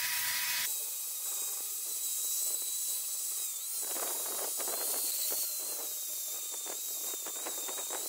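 Angle grinder with an abrasive disc running, its motor whining steadily as it grinds rust off the steel head of a grub hoe. Rough scraping of the disc on the metal from about four seconds in, and the sound cuts out briefly near the end.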